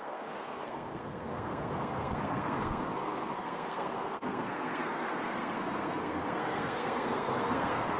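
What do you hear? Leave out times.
Jet noise from a departing Boeing 747's four engines at climb power: a steady rushing noise that swells and eases a few times.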